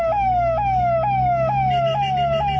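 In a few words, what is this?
siren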